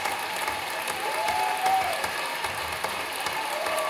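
Audience applauding steadily, a dense clatter of clapping hands.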